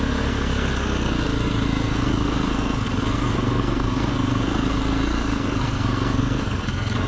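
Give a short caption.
Dirt bike engine running continuously under way, its speed shifting a little up and down as the throttle is worked.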